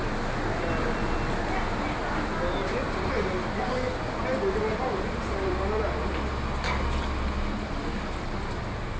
Fude St., 金山區和平里 - Walking in a small alley
Walking through the traditional market, Walking in a small alley
Sony PCM D50+ Soundman OKM II